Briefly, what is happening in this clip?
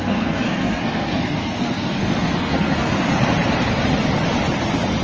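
Overflowing creek in flood after heavy rain: fast muddy water rushing over a dirt track, a low, steady rushing sound.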